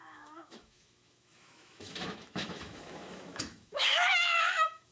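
A domestic cat gives one loud, long, wavering yowl about four seconds in. Before it come a couple of seconds of scuffling with a few sharp knocks.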